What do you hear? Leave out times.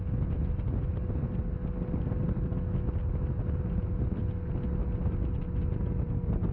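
Evinrude 250 two-stroke V6 outboard motor running at high speed as the boat planes across open water, with wind rushing over the microphone.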